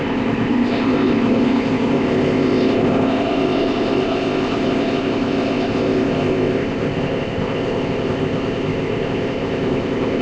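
Metal lathe running, its four-jaw chuck spinning as a tool turns down the outside diameter of a Subaru 4EAT transmission top shaft: a steady hum with several fixed tones over a light hiss.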